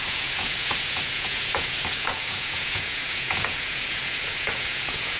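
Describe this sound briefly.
Minced meat with onion and spices frying in a pan: a steady sizzle, with the stirring spoon scraping and knocking against the pan a few times.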